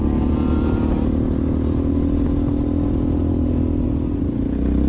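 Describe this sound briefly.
Off-road vehicle engine running under load, its revs rising and falling again and again.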